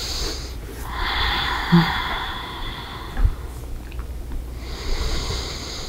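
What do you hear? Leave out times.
A woman's slow, deep breathing close to the microphone: two full breaths, each a long, soft hissing breath in and a longer breath out.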